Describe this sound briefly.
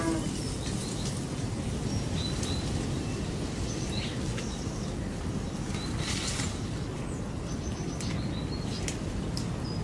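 Sparrows giving short, scattered chirps over a steady low rumble.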